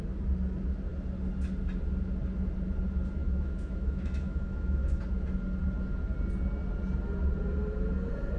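Dubai Tram heard from inside the car as it runs: a steady low rumble with a few sharp clicks, a thin steady tone setting in about a second in, and a rising whine near the end.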